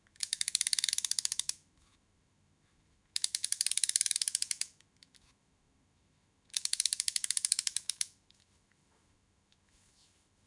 Sound of winding up a cheap wind-up toy
toy, children